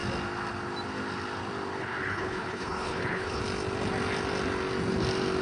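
Radio-controlled model aeroplane in flight, its glow engine converted to run on petrol and running with a steady drone.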